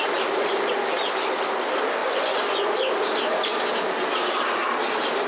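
Insects buzzing steadily, with scattered faint, short high chirps.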